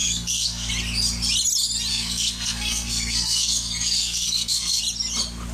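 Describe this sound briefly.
Many birds chirping and chattering densely over a steady low hum.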